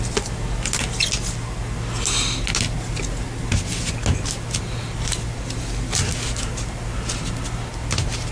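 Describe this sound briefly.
Clear rigid plastic card holders clicking and tapping against one another as a stack of cards is handled and sorted, scattered irregular clicks over a steady low hum.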